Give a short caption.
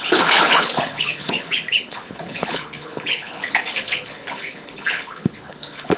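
Four-week-old ducklings peeping in quick runs of short high calls while they paddle in a bathtub.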